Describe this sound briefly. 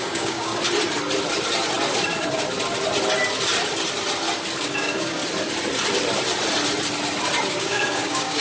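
Coin pusher arcade machine: tokens clinking and dropping, with a sharper clink now and then, over a steady din of machine tones.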